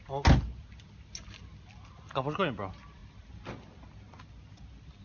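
A car door shuts with a loud, sharp thud about half a second in. A man's voice is heard briefly about two seconds later, with a few light clicks.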